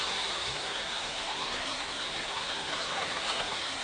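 Heavy rain falling steadily: a dense, even hiss sprinkled with small drop splashes.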